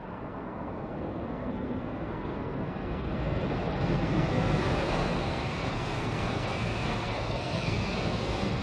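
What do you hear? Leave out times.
Shinkansen bullet trains passing at speed.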